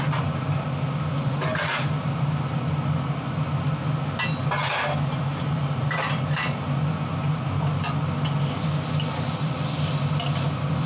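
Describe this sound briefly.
Pointed gourd (parwal) frying in a steel kadhai with a steady sizzle, stirred with a metal spatula that gives several sharp scrapes and clinks against the pan. A low steady hum runs underneath.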